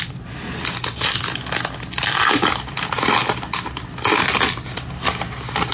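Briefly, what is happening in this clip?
Foil wrapper of a Bowman baseball card pack crinkling as it is torn open by hand.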